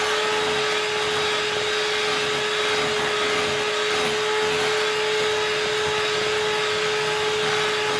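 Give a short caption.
Electric hand mixer running at one steady speed, its beaters whipping cream cheese with powdered sugar and whipping cream in a glass bowl into a frosting base. The motor holds a steady whine at one pitch under the whirr of the beaters.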